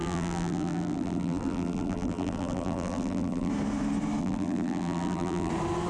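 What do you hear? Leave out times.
1999 Yamaha YZF-R6's inline-four engine at high revs on track.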